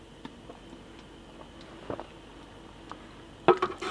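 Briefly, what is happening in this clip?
A metal fork and a wooden spatula scraping and clinking against a cast-iron Dutch oven and a plate as portions of baked lasagna are lifted out and served. The clinks come in scattered bursts.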